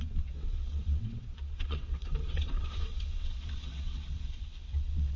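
Off-road vehicle's engine and drivetrain rumbling, heard from inside the cab as it pushes through deep snow, with scattered knocks and scrapes of snow-laden branches striking the body and windshield.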